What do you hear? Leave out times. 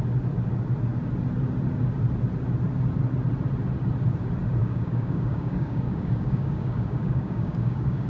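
Steady low rumble of road and engine noise inside the cabin of a BMW 335i Gran Turismo cruising at motorway speed.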